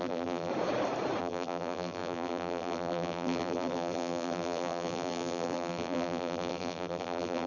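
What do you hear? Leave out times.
Steady rush of wind over the microphone and tyre noise from a road bike riding at speed.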